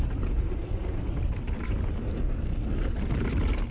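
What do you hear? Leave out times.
Wind rushing over the camera microphone and tyres rolling over a packed dirt trail on a fast mountain-bike descent, with frequent small knocks and rattles from the bike.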